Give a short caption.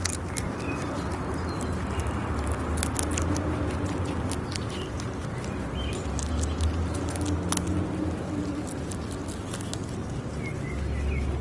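Lop-eared rabbits chewing fresh dandelion flowers and stems close up: a run of quick, sharp crunching clicks.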